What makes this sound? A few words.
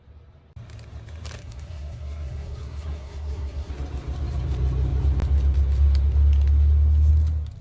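food shaking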